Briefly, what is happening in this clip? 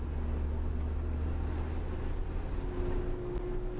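Truck engine running on the road, heard from inside the cab along with road and wind noise.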